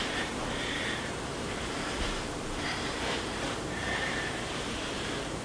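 A man breathing audibly in and out, several breaths in a row, as he exerts himself through a floor stretch exercise.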